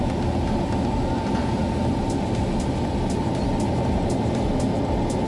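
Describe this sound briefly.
Helicopter engine and rotor running up on the ground, heard from inside the cabin.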